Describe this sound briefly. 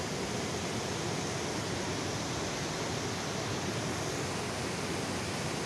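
Flooded river rushing in full spate over a low road causeway, a loud, steady, unbroken wash of churning water with waves breaking into spray.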